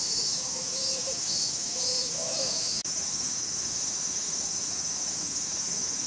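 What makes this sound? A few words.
cicadas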